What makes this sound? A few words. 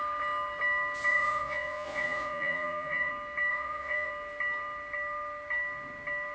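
locomotive bell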